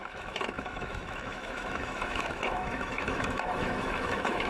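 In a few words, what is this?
bicycle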